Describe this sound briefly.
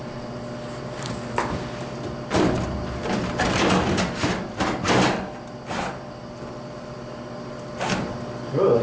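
Frigidaire FHWC253WB2 air conditioner's metal chassis being pushed by hand into its sheet-metal wall sleeve, with scraping slides and scattered clunks.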